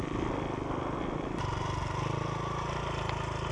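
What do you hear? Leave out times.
Dirt bike engine running while the bike is ridden, picked up close from a camera on the bike or rider.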